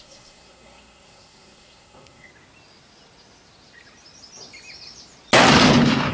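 A single shot from a black-powder cap-and-ball revolver, loaded with a .451 round ball over 3F black powder, about five seconds in: a sharp crack that dies away over about a second. Small birds chirp faintly before it.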